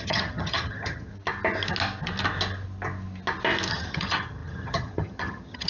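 Light metallic clicks and ticks, irregular at roughly one or two a second, from a 20-tonne hydraulic press being worked while its ram loads a drilled-out, rusted axle shaft in its hub. A steady low hum runs underneath.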